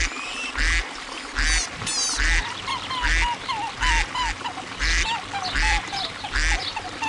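Ducks quacking over and over, about once every three-quarters of a second, stopping near the end, over a steady background of softer, shorter calls.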